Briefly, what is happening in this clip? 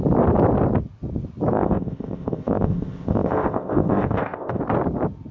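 Wind buffeting the microphone in irregular gusts.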